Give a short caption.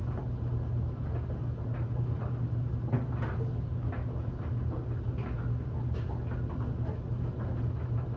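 LG DLE7300WE electric sensor dryer running with a load of bed linens tumbling in the drum: a steady low hum with irregular light ticks and taps as the laundry falls.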